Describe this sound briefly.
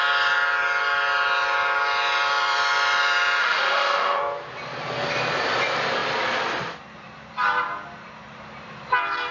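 Nathan air horns on EMD F40PH diesel locomotives sounding their chord.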